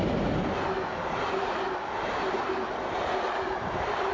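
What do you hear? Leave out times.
Electric trains passing close by.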